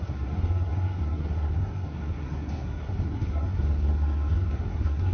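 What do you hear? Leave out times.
Steady low hum of a running kitchen appliance, with a few faint light clicks from a spatula working the blistered tomatoes in the dish.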